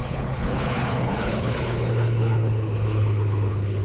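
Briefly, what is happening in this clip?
Crop-duster airplane's propeller engine passing low overhead.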